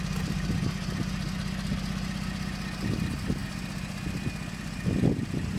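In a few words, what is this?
truck engine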